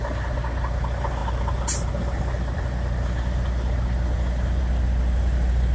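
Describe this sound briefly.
Semi truck diesel engines idling.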